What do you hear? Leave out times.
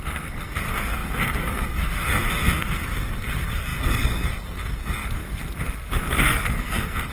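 Strong gusty wind buffeting the action camera's microphone, with dry marsh grass rustling in the gusts.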